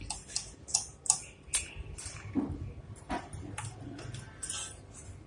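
Metal ladle clinking and scraping against the inside of an aluminium pressure cooker pot while scooping out cooked dal: a run of sharp, irregular clicks and taps, the loudest clink about one and a half seconds in.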